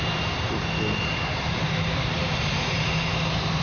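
Jet engines of a twin-engine Boeing 777 airliner on final approach at low thrust: a steady low rumble with a thin, high whine over it.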